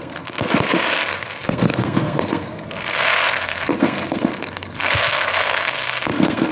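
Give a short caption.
Fireworks display: aerial shells launching and bursting, many sharp bangs in quick succession, with hissing, crackling stretches between the bursts.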